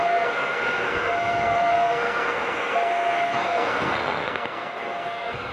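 Passenger coaches of a train rolling past close by, wheels running on the rails. Over it a level-crossing warning alarm sounds in two alternating tones, switching a little under once a second.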